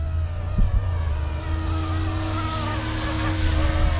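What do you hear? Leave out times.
Whine of a small RC helicopter's brushless motor and rotor in flight, its pitch wavering up and down as the throttle and head speed change, over a low wind rumble on the microphone.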